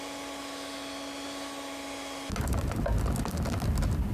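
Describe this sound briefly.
Panasonic electric hand mixer running steadily as its beaters whip egg whites into meringue in a glass bowl.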